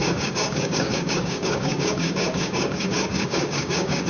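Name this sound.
hand saw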